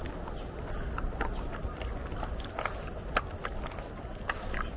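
Dogs chewing jerky treats: irregular small clicks and crunches of teeth on the dry jerky.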